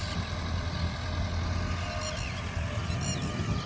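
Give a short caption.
Outdoor field ambience: birds chirping in short repeated calls over a steady low rumble.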